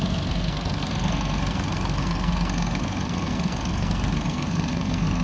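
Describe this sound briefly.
Diesel engines of a JCB 3DX backhoe loader and a Sonalika tractor running steadily as the backhoe works.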